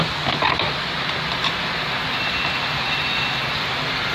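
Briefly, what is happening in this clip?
Toyota Avanza steering wheel being turned back and forth by hand to test it, with no crackling from the steering column: the rubbing noise has been cured.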